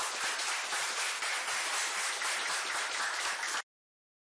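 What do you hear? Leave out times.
Audience applauding.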